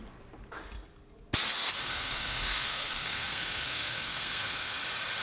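Venturi-type coolant vacuum-fill tool hissing as compressed air rushes through it. The hiss starts suddenly and loudly about one and a half seconds in, then holds steady. The tool is pulling a vacuum on the car's cooling system to check for leaks before it is refilled with coolant.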